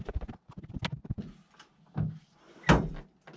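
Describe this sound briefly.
Scattered clicks and knocks of audio gear and cables being handled on a table.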